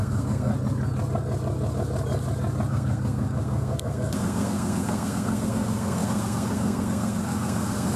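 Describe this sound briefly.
Fishing boat's engine running steadily under way, a loud low drone, with the sea rushing past the hull.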